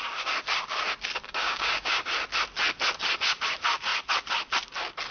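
Sandpaper rubbed quickly back and forth along a wooden hammer handle: a steady run of rasping strokes, about six or seven a second.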